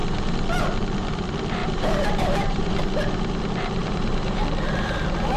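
A woman choking and gasping for breath, letting out short strained croaks that rise and fall in pitch, over a loud steady low drone.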